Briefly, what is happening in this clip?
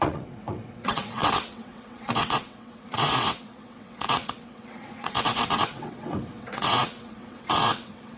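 Metalwork on the sheet steel of a VW Beetle's inner rear quarter panel.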